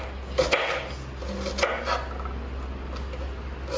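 Kitchen knife dicing a red onion on a wooden cutting board: a few separate knife strikes on the board, unevenly spaced, with a quieter gap of about two seconds before another strike near the end.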